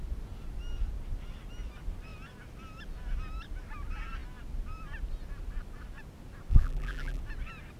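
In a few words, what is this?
geese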